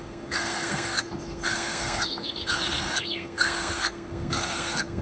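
Aerosol can of black 700 °C heat-resistant paint spraying in short hissing bursts, about one a second.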